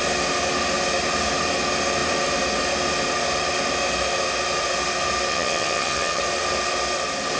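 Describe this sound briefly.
A mini lathe running steadily with its motor and gears giving a constant hum and whine.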